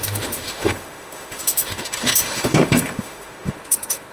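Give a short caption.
Irregular metallic clinking and jangling as the iron latch and metal hardware of an old wooden door are handled, in scattered bursts of sharp clinks.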